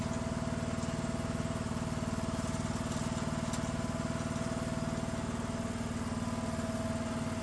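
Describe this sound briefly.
Small engine of a tracked walk-behind snowblower running steadily.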